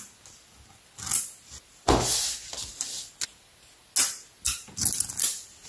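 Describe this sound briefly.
Small magnet balls clicking and snapping together in irregular sharp clicks, some in quick clusters, as layers of them are split off with a card and blocks are pressed into place.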